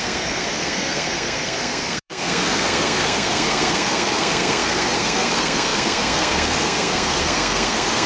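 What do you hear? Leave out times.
Shallow, rocky mountain river rushing steadily over stones and boulders, a constant even wash of water.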